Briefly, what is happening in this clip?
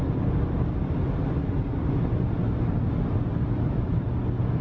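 Inside the cabin of a 2019 Honda Civic with the 1.8-litre four-cylinder petrol engine and CVT, accelerating hard at high speed. The engine drones at an almost unchanging pitch while road speed keeps rising, which is typical of a CVT holding the revs. Steady road noise runs underneath.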